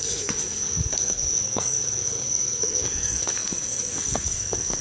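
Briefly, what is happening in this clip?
A steady, high-pitched insect trill in the rainforest, with scattered footsteps and clicks from people walking along a concrete path.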